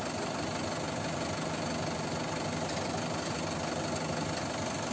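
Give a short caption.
Diesel engines of a Mahindra tractor and a JCB 3DX backhoe loader running steadily at close range, with a knocking diesel beat.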